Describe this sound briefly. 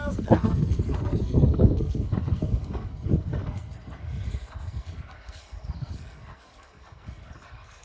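Horse cantering on grass.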